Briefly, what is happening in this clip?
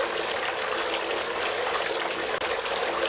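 Water trickling and splashing steadily as it falls from the bowl rims of a three-tier garden fountain into the tiers below.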